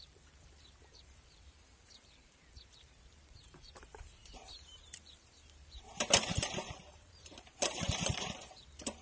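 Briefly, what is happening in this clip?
Short bursts of wet splashing and flapping in shallow muddy pond water.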